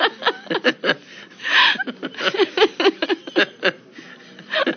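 A woman laughing in a long string of short bursts.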